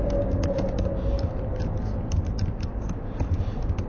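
Typing on a computer keyboard: an irregular run of key clicks, several a second.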